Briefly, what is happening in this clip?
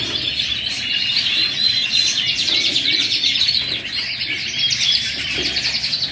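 Caged Gloster canaries singing, a continuous run of quick chirps and rapid trills, over a steady low hum.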